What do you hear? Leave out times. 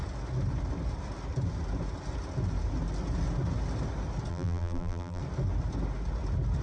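Heavy thunderstorm rain beating on a vehicle while strong gusty wind buffets it, heard from inside the cabin.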